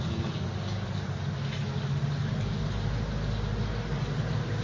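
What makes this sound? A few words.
engine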